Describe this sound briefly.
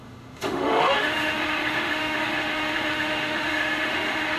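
Two sharp clicks.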